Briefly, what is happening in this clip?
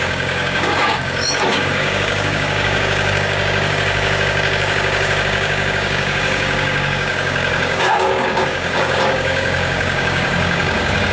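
John Deere 4005 compact tractor's four-cylinder Yanmar diesel engine running steadily as the tractor drives on gravel.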